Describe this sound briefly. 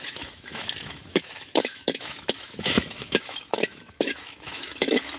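Steel ladle clinking and scraping against a wide metal wok while dry red chillies are stirred and roasted.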